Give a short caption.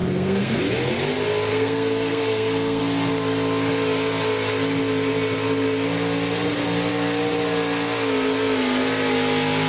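Modified pulling tractor's engine running at low revs.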